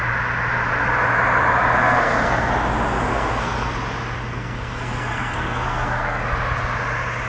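Cars passing on a two-lane road: tyre and engine noise swells as one goes by about one to two seconds in, fades, then swells more gently again as a second car passes near the end.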